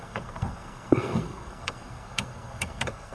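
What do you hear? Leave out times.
Switches on a newly installed overhead console clicking as they are pressed: a scatter of faint, irregular clicks.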